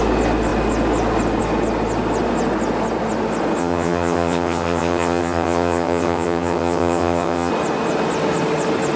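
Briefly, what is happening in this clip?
Helicopter turbine engine and rotor heard from inside the cockpit while it sits on the helipad just after landing: a loud, steady din with a high whine.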